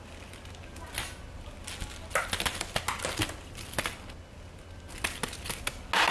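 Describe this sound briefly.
Rustling and crinkling of things being handled, in irregular short bursts.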